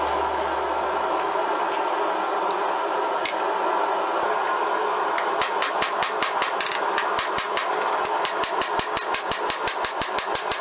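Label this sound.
hammer on anvil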